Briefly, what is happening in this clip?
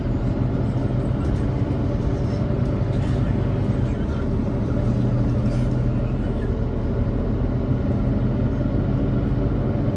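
Mercedes-Benz Citaro O530 city bus heard from inside the cabin, its engine running with a steady hum.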